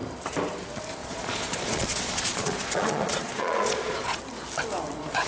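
Golden retriever puppies yipping and whining as they play. A woman's voice and scattered taps and knocks are mixed in, with the loudest calls about two and a half to three and a half seconds in.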